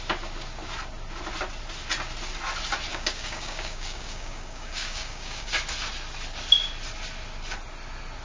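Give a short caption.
Sheets of paper and envelopes rustling and crinkling as they are picked up, leafed through and dropped back on a pile, with scattered soft clicks and taps at irregular moments.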